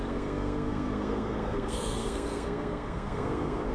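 KTM RC sport bike's single-cylinder engine accelerating hard as the bike picks up speed, its note breaking off twice. A short hiss about two seconds in.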